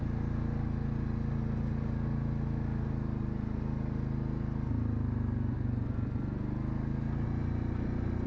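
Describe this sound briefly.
ATV engine running at a steady, moderate speed while pulling a load, its pitch rising and falling slightly.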